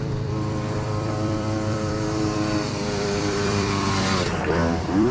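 Trail motorcycle engine running steadily at low revs, its pitch rising and falling a couple of times near the end as the throttle is worked.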